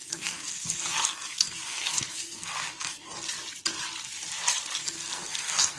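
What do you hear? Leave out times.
Hands kneading raw minced meat with onion and spices in a stainless steel bowl: faint, irregular wet squishing and squelching.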